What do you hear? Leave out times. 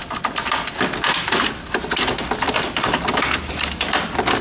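Small screwdriver backing screws out of a plastic printer control panel: irregular light clicks and scrapes of the metal tip in the screw heads, with the plastic housing knocking as it is handled.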